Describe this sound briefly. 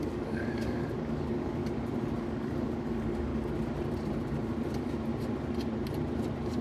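Steady low machine hum.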